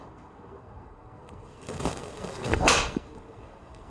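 Golf swing with a PXG Black Ops Tour driver: a swish about two seconds in, then a quicker rising whoosh of the downswing that ends in the sharp crack of the clubhead striking the ball off the mat, the loudest sound, near the end.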